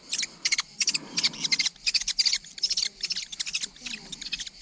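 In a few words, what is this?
kestrel chick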